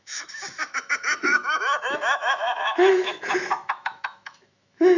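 Hard, continuous laughter: a long run of rapid, high-pitched bursts with breathy gasps between them. It breaks off briefly about four and a half seconds in, then another burst starts.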